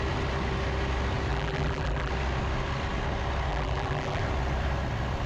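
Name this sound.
combine harvester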